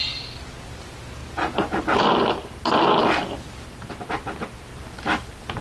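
Gloved hands brushing and sliding over the stiff cardboard pages of a board book: two loud swishes about two and three seconds in, then a few soft taps and rustles as a page is turned. The tail of a sound-button tune fades out at the very start.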